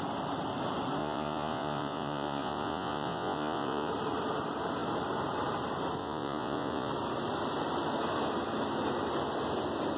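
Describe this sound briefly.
Freightliner Cascadia semi truck's diesel engine idling with a steady, loud rumble.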